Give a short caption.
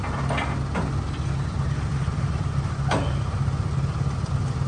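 A vehicle engine idling steadily with an even low throb, with a few sharp metal clanks as a trailer drawbar is handled and coupled to a truck's tow hitch.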